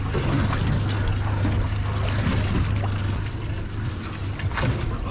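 Ambience aboard a small fishing boat at sea: a steady low hum under an even wash of wind and water noise.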